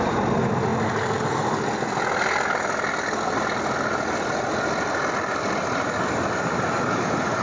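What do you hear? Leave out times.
Class 37 diesel locomotive's English Electric V12 engine running steadily as it approaches at the head of a heavy freight of loaded wagons.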